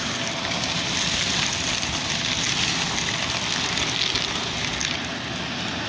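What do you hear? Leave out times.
Shark Navigator upright vacuum running steadily with its brushroll, with a constant motor whine and crackling and rattling as it sucks up sand, beads, buttons and other small debris from carpet.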